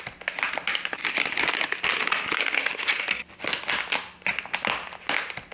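Plastic bait bag crinkling and crackling in irregular bursts as a pack of soft-plastic fishing worms is opened and a worm is pulled out.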